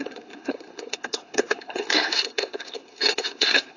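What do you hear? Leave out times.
Scattered small clicks, taps and scrapes of hand tools and wires being handled on a wooden workbench, with a few sharper clicks, as a screwdriver fastens wires into the terminals of a motor speed controller.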